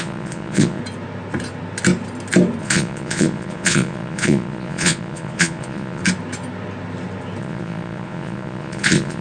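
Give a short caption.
Kitchen knife chopping red chillies on a plastic cutting board.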